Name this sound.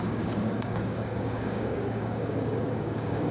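insects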